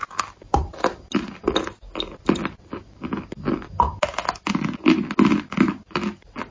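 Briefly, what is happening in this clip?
A chunk of chalk being bitten and chewed: crisp crunches as pieces snap off, with gritty chewing between bites, over and over.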